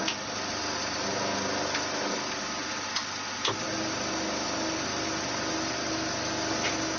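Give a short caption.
Small vertical milling machine running.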